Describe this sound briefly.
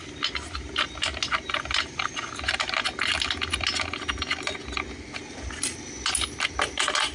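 Irregular sharp metallic clicks and clinks of a small two-stroke brush-cutter engine and loose hand tools being handled and set down on a hard floor, readying the engine for a test start.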